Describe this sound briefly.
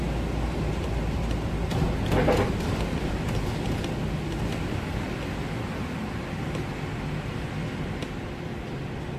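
Volvo 7000A articulated city bus heard from inside the cabin while driving: a steady diesel engine drone with tyre and road noise on a wet road.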